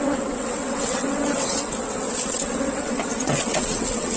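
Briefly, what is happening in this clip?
Honeybee colony humming steadily in an open hive box under a glass cover. A few light knocks and clicks come in.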